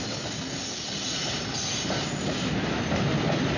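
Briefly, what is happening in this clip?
Freight train's hopper wagons rolling past at close range, wheels clattering steadily over the rails.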